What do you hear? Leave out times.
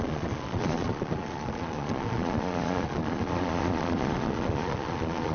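1971 Porsche 911T's air-cooled flat-six engine heard from inside the cabin on a hot lap, its pitch rising and falling with throttle and gear changes over constant wind and road noise.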